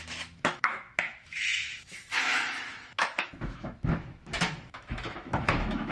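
Loading a front-loading washing machine: a string of knocks, clatter and rustling as a detergent bottle and the laundry are handled, with the machine's door pushed shut near the end.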